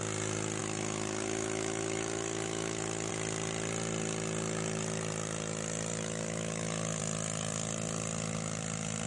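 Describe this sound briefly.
Garden tractor engine running loud and steady at a constant pitch under load as it pulls a weight-transfer sled down a dirt pulling track.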